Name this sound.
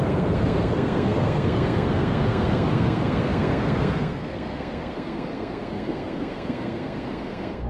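rushing noise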